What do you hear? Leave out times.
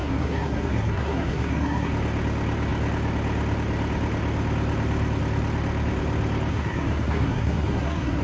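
TimberKing band sawmill's engine running steadily at an even pitch and level.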